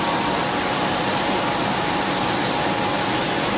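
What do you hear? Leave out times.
Auto-feed flatbed laser cutting machine running while it cuts car-mat material: a steady mechanical hum and rush with a faint thin whine.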